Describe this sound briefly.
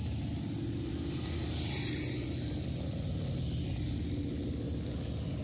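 A procession of motorcycles riding past, their engines running steadily and evenly.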